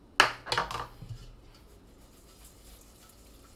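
Stainless steel colander and bowl clattering as rigatoni is tossed with grated Parmesan: a sharp clatter under half a second in and a couple more just after, then soft rustling of the pasta.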